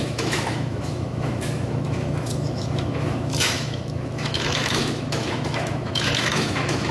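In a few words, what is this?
coins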